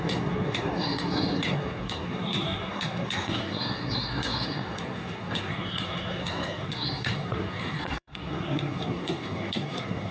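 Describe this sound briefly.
A steel knife cutting through a soft steamed gram-flour cake, its blade tapping and scraping against a steel plate in scattered light clicks.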